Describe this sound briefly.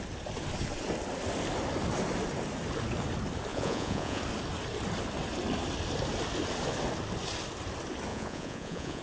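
Sea waves washing and splashing against the boulders of a rock breakwater, with wind buffeting the microphone.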